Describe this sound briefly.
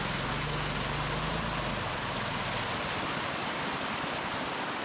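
River rapids rushing steadily over rocks, a loud constant wash of whitewater.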